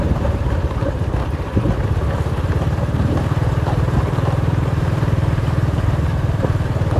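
Motorbike engine running steadily while riding along a gravel road, its low firing pulses even throughout, with a brief knock about two seconds in.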